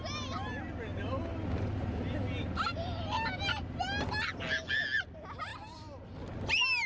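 Go-kart rolling along a dirt track with a steady low rumble, under children's high-pitched voices and squeals. The rumble drops out about six seconds in, as a child's voice rises loud.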